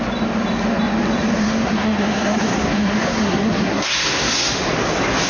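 Train running through a station: a steady low hum under a wash of rail noise, then loud hissing and squealing from about three and a half seconds in, lasting about two seconds.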